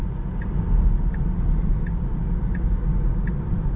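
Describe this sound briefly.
Road and tyre rumble inside the cabin of a Tesla Model 3, an electric car with no engine note, while driving.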